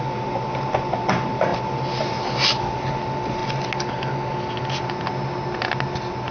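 Steady electrical hum with a thin high whine, with a few light clicks and taps and one brief soft hiss about two and a half seconds in.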